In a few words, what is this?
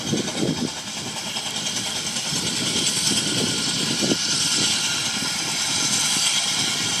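wind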